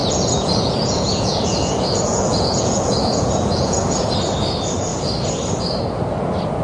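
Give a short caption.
Many birds chirping quickly and almost continuously, with a couple of short pauses, over a steady rushing background noise.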